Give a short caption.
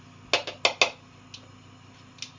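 Kitchen utensils and containers being handled: a scattering of sharp clicks and knocks.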